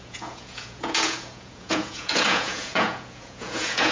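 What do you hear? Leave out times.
Plastic clicks and knocks as the document-feeder cover of a Pantum M6559NW laser printer is handled and shut.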